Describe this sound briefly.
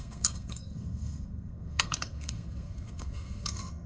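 Scattered, irregular light metal clicks and taps from a hand tool being fitted and worked on a bicycle's crank arm bolt, over a low steady hum.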